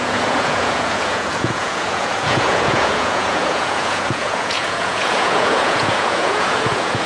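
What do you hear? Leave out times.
Water splashing and sloshing as a polar bear swims and pushes a floating blue plastic drum around its pool, over a steady rush of water. A few short knocks come in the later part.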